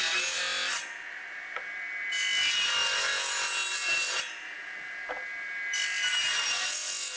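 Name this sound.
table saw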